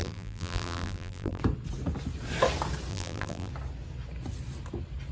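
Light clicks, knocks and rustling from a white plastic slatted basket being handled and moved over a wooden floor, with a sharper click near the end.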